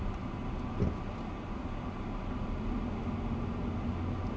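Car interior noise while driving slowly: a steady low engine and road rumble, with a single low thump about a second in.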